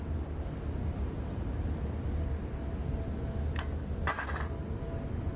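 Steady wind rumble on the microphone, with two sharp metallic clinks a little past halfway, the second louder, from a stainless steel cat food dish knocking.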